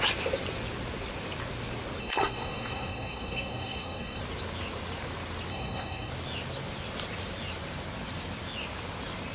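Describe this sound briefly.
Steady high-pitched insect chorus of evening crickets.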